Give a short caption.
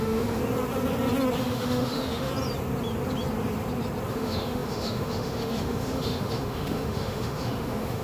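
A honeybee swarm buzzing: a steady low hum of many bees on the wing around the cluster as it moves into a nuc box.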